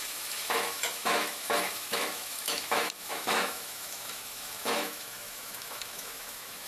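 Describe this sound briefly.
Corn kernels deep-frying in hot oil in a steel pan, a steady sizzle.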